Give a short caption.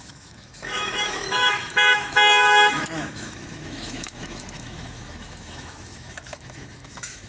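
Vehicle horns honking at different pitches.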